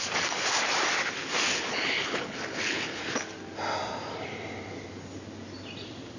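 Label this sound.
hammock fabric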